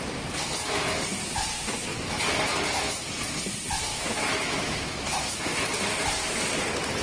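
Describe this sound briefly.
Four-cavity full electric PET blow moulding machine running in production: steady mechanical clatter with recurring bursts of hiss.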